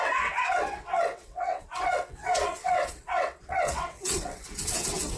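A young puppy yapping in a quick string of short, high yips, about three a second, that die away after about four seconds, followed by a few faint clicks.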